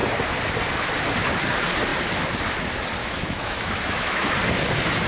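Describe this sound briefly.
Water rushing and splashing against a Mitsubishi L200 pickup as it wades through a flooded track, heard from inside the cab.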